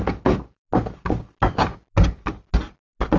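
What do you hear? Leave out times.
Irregular knocks, taps and rustles of hands handling a red-and-black two-conductor cable against the camper's wooden framing.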